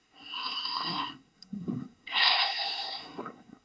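A woman's audible breaths: a softer one about half a second in, then a louder, longer one a little past the two-second mark, taken while shifting between yoga poses.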